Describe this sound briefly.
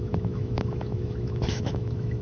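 Garden pond water trickling steadily.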